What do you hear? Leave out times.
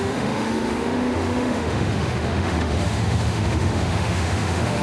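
Engines of full-size demolition derby cars running loud and steady, revving up and down repeatedly.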